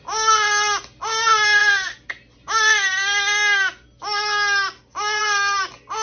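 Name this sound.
baby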